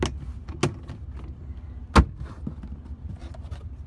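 Plastic interior trim panels of a 2012 Jeep Liberty's cargo area being handled and pressed back into place: four sharp clicks and knocks, the loudest at the very start and just after two seconds in.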